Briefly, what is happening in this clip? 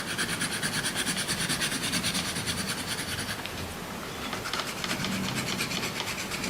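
Oil pastel stroking across paper, faint and scratchy, in two longer spells of quick back-and-forth strokes.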